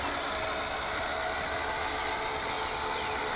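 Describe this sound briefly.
Radio-controlled scale JetRanger helicopter flying some way off: a steady motor and rotor whine under an even hiss.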